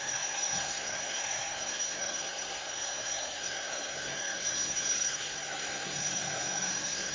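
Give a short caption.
YOKEKON KCVC11 cordless stick vacuum cleaner running on its first speed: a steady high whine over rushing airflow from its motor and motorised brush head. Scattered clicks and rattles come as dry lentils, rice and cornflakes are sucked up off a tile floor.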